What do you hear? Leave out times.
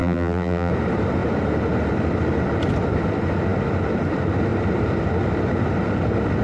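Steady engine and tyre noise heard from inside a car's cabin while driving on a snow-covered road, an even low rumble that does not change.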